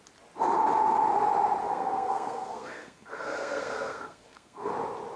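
A man breathing heavily while catching his breath after an exercise set: one long, loud breath of about two seconds, then two shorter breaths.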